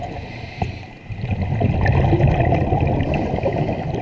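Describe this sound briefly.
Scuba diver breathing through a regulator, heard underwater.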